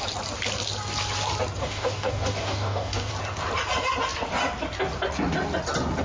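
Chickens clucking in short scattered calls, over the low steady rumble of a wheelbarrow being pushed across wet concrete, which fades near the end.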